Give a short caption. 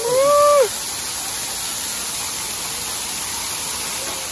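Jets of an interactive ground fountain spraying in a steady hiss all around.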